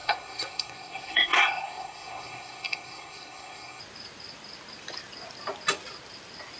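Scattered clicks and clinks of dishes and food being handled for a meal, the loudest a ringing clink about a second in, a few softer taps near the end. Behind them runs a steady, high, pulsing cricket trill.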